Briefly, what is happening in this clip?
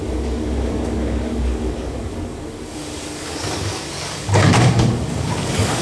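A steady low hum inside a KONE traction elevator car as it stands at the floor.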